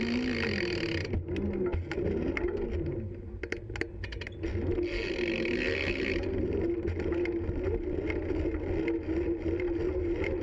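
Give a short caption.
Wheels rolling on skatepark concrete, a steady rumble whose pitch rises and falls with speed.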